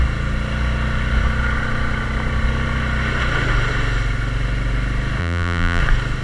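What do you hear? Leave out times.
Honda Rubicon 520 ATV's single-cylinder engine running steadily as it is ridden along a dirt trail.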